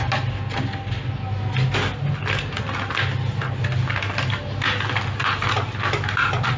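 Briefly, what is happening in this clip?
Clear plastic clamshell packaging clicking and crackling as a coiled silicone neon strip light is handled and pulled out of it by hand: scattered, irregular clicks over a low steady hum.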